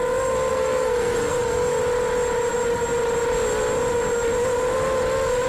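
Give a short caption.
Electric motors and propellers of an FPV drone, heard through its onboard camera.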